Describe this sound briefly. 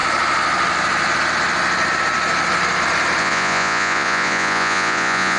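An engine idling steadily, an even low hum that does not change speed.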